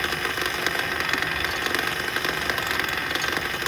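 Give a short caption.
Small battery-driven motor of a Form "S" kinetic sculpture running steadily, a continuous mechanical hum as it turns the curved metal rods.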